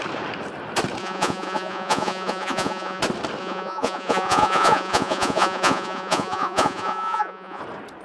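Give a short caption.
Volleys of rifle gunfire, many rapid shots overlapping, with men shouting over them.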